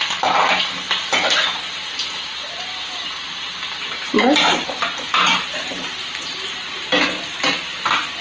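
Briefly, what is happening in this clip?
Onion, carrot and capsicum sizzling in oil in metal kadhais, with metal spatulas scraping and clinking against the pans as they are stirred.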